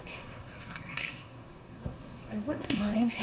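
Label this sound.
spray can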